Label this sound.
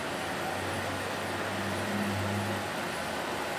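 background noise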